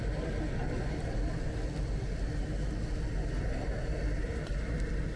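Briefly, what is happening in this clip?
Steady low rumble of background noise, with a busy murmur over it and no single sound standing out.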